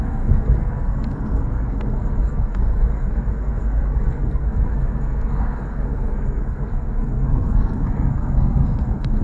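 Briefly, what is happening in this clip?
A car driving, heard from inside the cabin: a steady low rumble of engine and tyres on the road.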